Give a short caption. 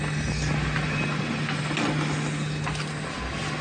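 A few sharp metallic clinks.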